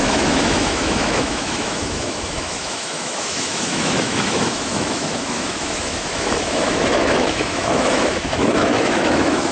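Skis sliding and carving on groomed snow, the edges scraping louder in swells with each turn (one at the start and two near the end), with wind rushing over the camera microphone.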